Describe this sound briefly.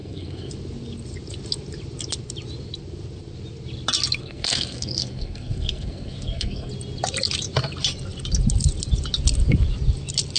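A wet nylon fishing net being handled and pulled through the hands on mud: irregular rustles, clicks and small wet sounds.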